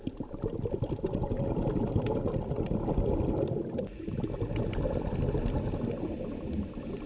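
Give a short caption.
Underwater sound picked up by the camera.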